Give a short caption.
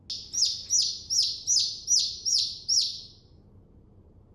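Chicken chick peeping.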